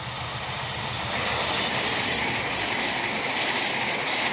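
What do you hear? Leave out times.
A passenger train passes close by, hauled by a diesel locomotive.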